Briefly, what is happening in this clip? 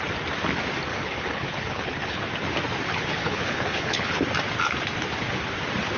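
Soft clicks and squelches of fingers mixing rice by hand on a banana leaf over a steady background hiss.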